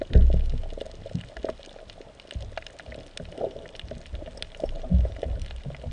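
Water sloshing and gurgling against the camera at the surface, with scattered clicks and low thumps as the spearfisher moves. The loudest thumps come about half a second in and again about five seconds in.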